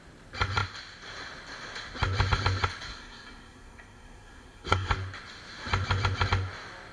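Airsoft rifle firing four short bursts of rapid, evenly spaced shots, each with a low thump: two short bursts and two longer ones of about half a second.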